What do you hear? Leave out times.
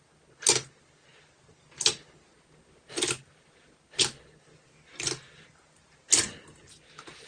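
Thick glossy slime pressed and squeezed by hand in a glass bowl, giving short sharp wet pops and clicks as air pockets in it are squeezed out.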